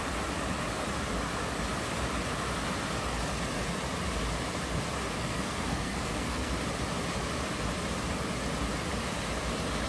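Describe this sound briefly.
Steady rush of a small twin-stream waterfall, about 5 m high, splashing into a rock pool.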